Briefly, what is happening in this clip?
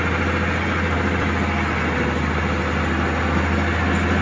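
Caterpillar 924G wheel loader's diesel engine running under load as the bucket digs into a gravel pile and lifts, with a steady heavy low hum.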